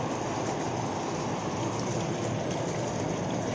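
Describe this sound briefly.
Rainwater gushing from the open end of a drainpipe and splashing onto a concrete floor, a steady rushing splash.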